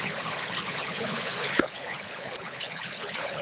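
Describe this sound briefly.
A small forest stream running and trickling over rocks in a steady rush, with a few sharp clicks scattered through it.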